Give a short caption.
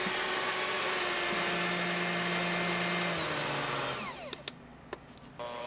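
Handheld electric mixer running with its beaters whipping chocolate and cream ganache in a stainless steel bowl. Its motor runs loudly and steadily.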